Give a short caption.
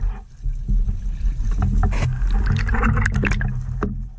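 Water sloshing and rushing against an underwater camera housing on a speargun, with a steady low rumble and a few sharp clicks.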